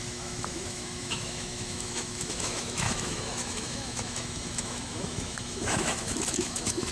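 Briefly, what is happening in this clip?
Hoofbeats of several ridden horses moving at trot and canter on the soft dirt footing of an indoor show arena, over a steady low hum.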